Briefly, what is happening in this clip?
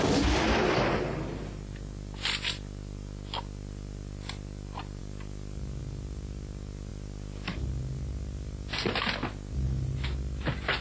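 Combat gunfire.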